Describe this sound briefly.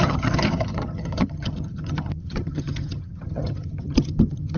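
Metal clinking and knocking as a wire fish stringer and its clips are handled and fish are clipped onto it, with scattered sharp knocks. A steady low hum runs underneath.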